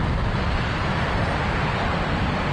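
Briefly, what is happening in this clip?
Wind rumbling on the microphone over light road traffic.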